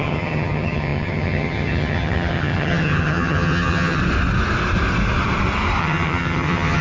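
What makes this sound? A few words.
wind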